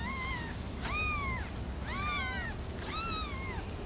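Newborn kitten mewing: four short, high-pitched mews about a second apart, each rising and then falling in pitch.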